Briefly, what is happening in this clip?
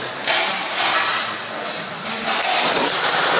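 Steel longswords clashing against each other and against plate armour.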